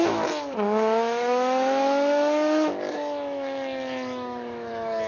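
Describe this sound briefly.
Toyota MR2's engine accelerating hard away.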